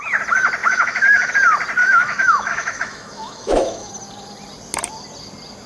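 Parrot calls, rapidly repeated chattering notes that slide up and down in pitch for about three seconds, over a steady faint high hum. A loud sharp knock comes a little past the middle, and two quick clicks near the end.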